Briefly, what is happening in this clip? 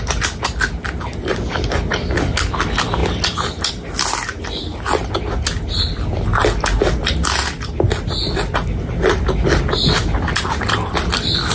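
Close-miked chewing and biting of pork pickle, rice and a green chilli eaten by hand: rapid wet mouth clicks and crunches.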